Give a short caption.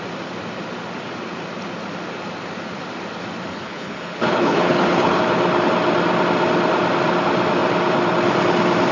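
Fire truck's engine idling, a steady hum with a few steady tones.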